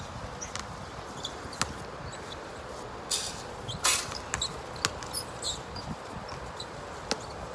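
Basketball on an outdoor court: scattered ball bounces and short sneaker squeaks over a steady low rumble, with two louder scuffing bursts about three and a half seconds in.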